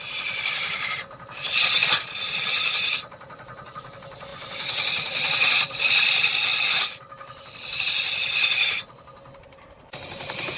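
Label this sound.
wood lathe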